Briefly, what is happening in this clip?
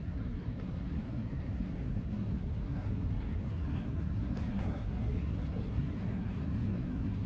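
Freight train of boxcars and covered hoppers rolling past close by: a steady loud rumble of steel wheels on rail.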